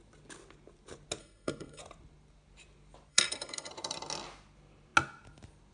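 Clicks and light knocks of a coffee grinder's catch cup being handled, then about a second of rattling as ground coffee is tipped into a glass jar, and a single sharp knock of the cup or jar near the end.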